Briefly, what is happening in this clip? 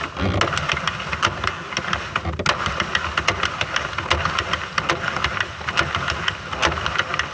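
Plastic needles of a Sentro 48-needle circular knitting machine clunking as it is cranked slowly round on the first, cast-on round of waste yarn.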